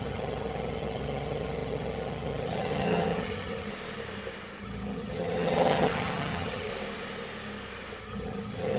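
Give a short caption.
Ford F-150's 3.5-litre twin-turbo EcoBoost V6 on its stock exhaust, idling steadily.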